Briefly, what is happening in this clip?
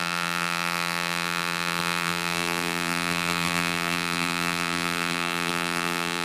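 Opel Vectra's engine running at a held steady speed.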